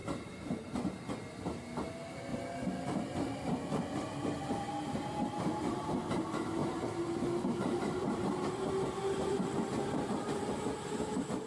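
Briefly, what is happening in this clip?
E653-series electric train passing close.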